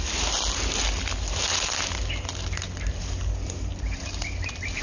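Rustling and crunching, loudest in two bursts within the first two seconds, then quieter, with a few faint high chirps toward the end.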